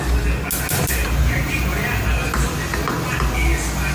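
A few sharp clicks from a gas hob's igniter as the burner under a frying pan is lit: three close together about a second in, then a few more scattered later, over a steady low hum.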